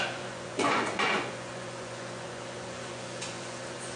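Cookware clanking at a kitchen stove: three sharp clanks of pans or utensils in the first second and a half, the last the loudest, over a steady low hum.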